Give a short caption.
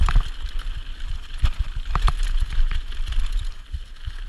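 Mountain bike descending a dirt singletrack at speed: a steady rumble of wind buffeting the microphone, broken by frequent sharp rattles and knocks as the bike goes over bumps.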